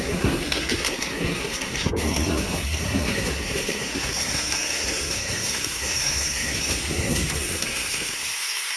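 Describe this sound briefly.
HO scale model train rolling along the track.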